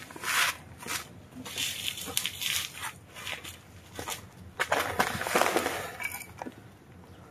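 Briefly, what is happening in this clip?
Irregular rustling and scuffling in a wire puppy cage.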